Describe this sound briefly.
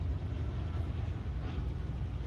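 Lockheed C-5 Galaxy's four turbofan engines giving a steady deep rumble as the large transport jet flies past and banks away.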